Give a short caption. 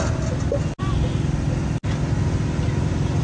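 Steady low rumble of background noise.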